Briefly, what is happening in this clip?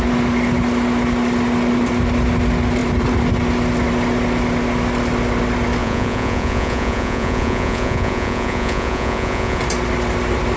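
Forklift engine running steadily as the forklift climbs loading ramps onto a flatbed truck.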